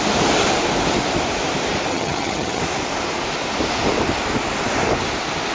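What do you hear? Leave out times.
Rough sea churning into white water along a cruise ship's side: a steady rush of breaking water that swells and eases in surges, with wind buffeting the microphone.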